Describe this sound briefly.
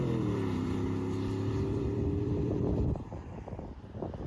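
A Chevrolet S10 pickup and a Jeep Cherokee accelerating hard from a standing start in a drag race.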